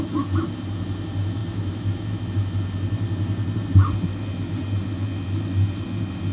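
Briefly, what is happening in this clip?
Flsun V400 delta 3D printer running mid-print: a steady hum of its motors and cooling fans.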